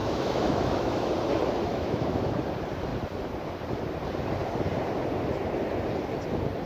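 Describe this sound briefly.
Wind buffeting the microphone.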